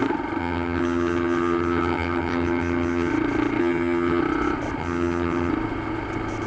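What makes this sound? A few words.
motorcycle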